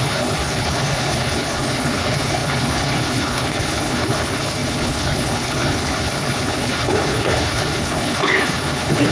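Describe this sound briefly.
Vegetable fern greens (pakis) simmering and sizzling in liquid in a ceramic-coated pan on a gas stove, a steady hiss throughout.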